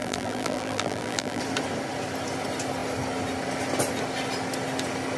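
A few sharp, scattered metallic knocks as freshly cast brass pump parts are struck with a metal rod to break off the burnt mould sand, over a steady mechanical hum.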